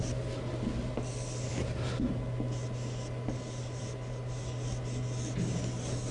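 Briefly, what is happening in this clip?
Chalk scratching and tapping faintly on a chalkboard as cursive letters are written in short strokes.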